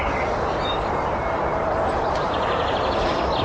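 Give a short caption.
Outdoor garden ambience: birds chirping now and then.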